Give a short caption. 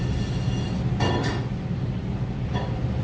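Steady low rumble of a busy commercial kitchen, with a few scattered clinks of dishes and utensils.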